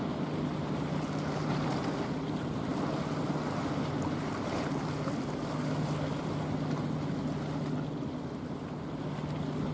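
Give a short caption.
Small chemical tanker's diesel engine running with a steady low drone, over the rushing of its bow wave through the water and wind on the microphone.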